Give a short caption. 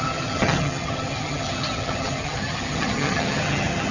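Side-loading garbage truck running while its automated arm lifts and tips a wheelie recycling bin into the hopper.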